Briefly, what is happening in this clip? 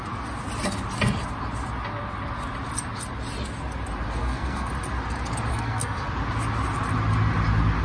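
A motor vehicle passing by.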